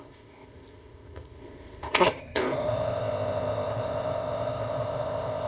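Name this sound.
espresso machine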